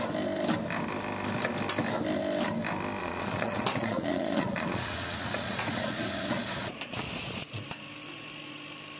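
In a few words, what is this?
drilling machine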